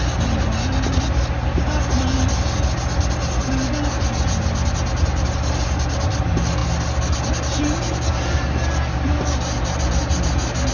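Graphite pencil scratching faintly on drawing paper in small circular shading strokes.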